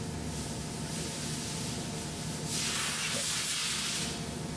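A burst of hiss about a second and a half long, starting a little past halfway, over a steady low background hum.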